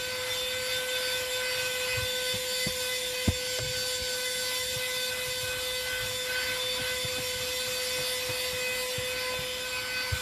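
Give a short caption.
Andeman LT-106C cordless handheld car vacuum running with a steady whine, its motor just reaching full speed as the sound begins. Its nozzle is drawn over a dirty carpet floor mat, sucking up the dirt.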